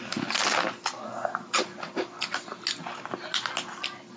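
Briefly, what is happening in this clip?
Crunchy Flamin' Hot Cheetos being bitten and chewed close to the microphone.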